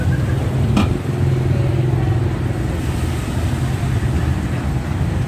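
A motor vehicle engine, most like a motorbike, running steadily close by in street traffic, over an even hiss from oil frying in the pan. A single sharp click about a second in.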